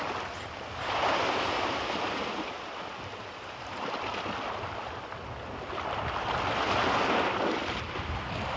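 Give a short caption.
Sea waves washing against shore rocks.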